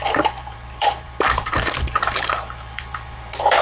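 Irregular clicks and clatter of small hard objects being handled and set down, with a few low thumps about one and a half seconds in and the loudest knock near the end.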